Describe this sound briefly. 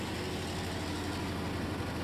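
EMD diesel-electric locomotive, built as a GP35, running at full throttle with a loud, steady engine drone. It is working under very heavy load, about 900 amps on the traction motors, while the train crawls along below 20 km/h.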